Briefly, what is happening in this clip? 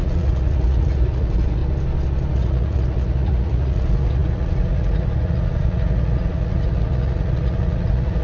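Semi truck's diesel engine pulling a load up a long grade, heard from inside the cab.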